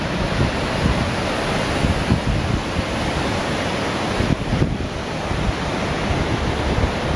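Wind buffeting the camera microphone in uneven gusts over a steady rushing hiss.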